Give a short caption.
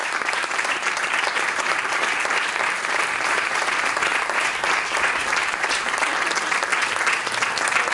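An audience clapping steadily, a dense applause that keeps an even level.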